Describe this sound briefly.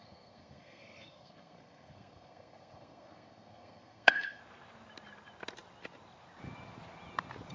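Fielding practice.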